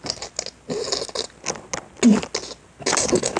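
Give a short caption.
Rustling and scratching of clothing and body movement close to the microphone, in short irregular bursts.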